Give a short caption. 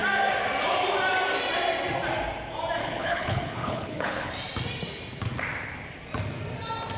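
A basketball bouncing on a hardwood gym floor as a player dribbles before a free throw.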